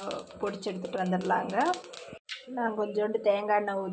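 Speech only: a person talking, with a brief break about two and a half seconds in.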